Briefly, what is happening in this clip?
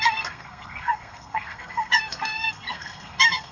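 Eurasian coots calling.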